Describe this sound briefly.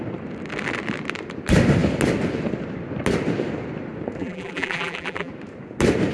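Aerial fireworks shells bursting in a public display.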